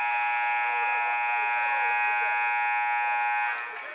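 Gym scoreboard buzzer sounding one long steady blast, cutting off near the end, with faint voices underneath.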